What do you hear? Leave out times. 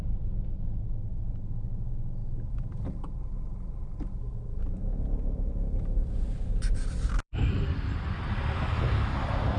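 Low, steady rumble of a car's engine and road heard from inside the car.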